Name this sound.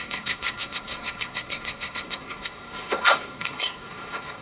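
metal parts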